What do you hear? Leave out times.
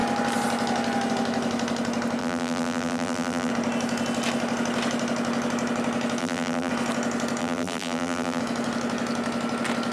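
A boat engine running steadily with a low hum, slowly growing fainter, with a few faint clicks.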